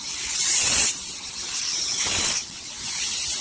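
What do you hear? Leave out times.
Crisp, wet lettuce leaves crinkling and rustling close up as hands fold and press them, in about eight short crackly bursts over a softer steady rustle.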